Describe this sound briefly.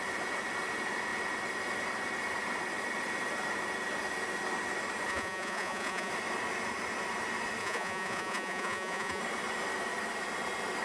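Daewoo ACE HM 800 horizontal machining center running under power: a steady mechanical whir with a constant high-pitched whine.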